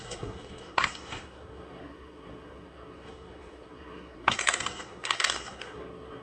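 Pet rabbit digging and scrabbling at hay in a plastic tray: short bursts of rapid, scratchy crackling rustle, the loudest pair of bursts about two-thirds of the way through. Digging the owner takes as a sign of nest-building.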